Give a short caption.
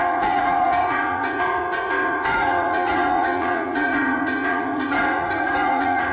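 Church bells pealing continuously, struck in quick, uneven succession so that their ringing tones overlap.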